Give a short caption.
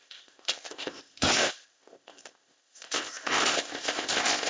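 Brown kraft wrapping paper rustling, crinkling and tearing as a parcel is handled and cut open with a utility knife.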